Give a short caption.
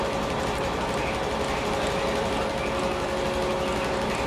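Steady hum and whine of a WAP7 electric locomotive's machinery at close range.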